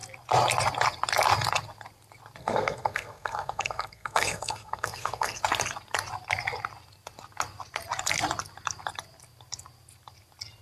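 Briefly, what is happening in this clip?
Young monkeys chewing and crunching broccoli and carrot pieces: irregular crackly bites in scattered bouts.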